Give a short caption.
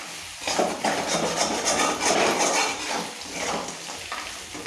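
A spatula stirring and scraping around a metal kadai in repeated, uneven strokes while pieces of rohu fish head, onion and ground spices sizzle in hot oil. This is the masala being fried down (kosha) with the fish head.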